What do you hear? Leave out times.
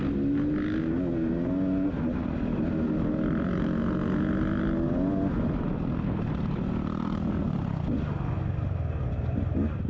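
Beta off-road motorcycle engine running under way, its pitch rising and falling as the throttle opens and closes.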